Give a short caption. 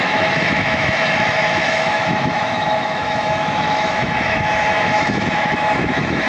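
Embraer 175 airliner's turbofan engines (GE CF34-8E) running at idle: a steady whine of several held tones over a hiss.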